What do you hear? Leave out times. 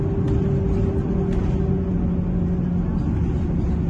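Inside a Scania K230UB diesel bus under way: a steady loud drone with several humming tones that hold and drift slightly in pitch. The humming is the bus's unusually loud radiator cooling fan.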